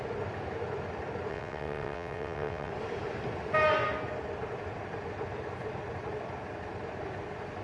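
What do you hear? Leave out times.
Diesel locomotive running steadily in the distance.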